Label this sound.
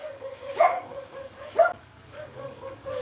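dog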